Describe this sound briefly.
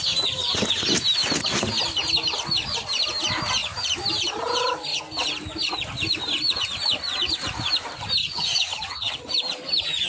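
A flock of young chickens clucking as they feed, over a constant stream of quick high chirps.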